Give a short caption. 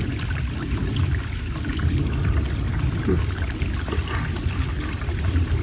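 Small woodland stream trickling steadily.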